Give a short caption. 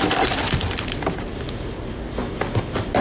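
Foil trading-card packs crinkling and rustling as they are pulled out of a cardboard box and handled on a table, with scattered clicks and taps throughout.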